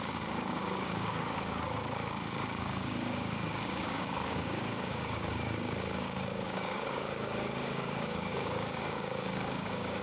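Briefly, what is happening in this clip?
Airbus EC135 air ambulance helicopter's twin turbines and rotor running steadily and loudly on the ground.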